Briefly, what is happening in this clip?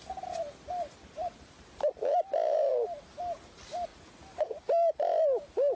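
Spotted dove cooing.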